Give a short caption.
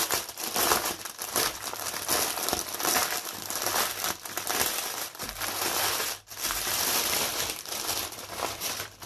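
Clear plastic packaging crinkling and rustling as it is handled and pulled open.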